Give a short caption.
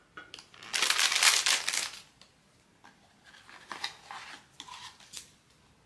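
Blind-box figure packaging being handled and opened by hand: a wrapper crinkling and rustling in long stretches.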